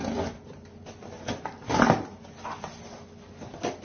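Packing tape on a cardboard box being slit with a small blade and the flaps pulled open: a run of short scraping and tearing noises from tape and cardboard, loudest in a brief burst about two seconds in.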